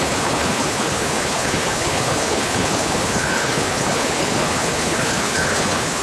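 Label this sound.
waterfall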